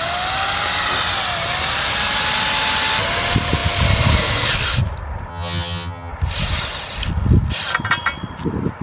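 Cordless power drill running under load, its motor whine dipping and rising in pitch, then stopping about four and a half seconds in. Several short bursts and clicks follow.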